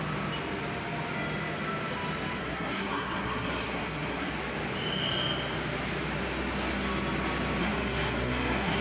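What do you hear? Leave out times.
Passenger train coaches rolling slowly past, a steady hum and rumble.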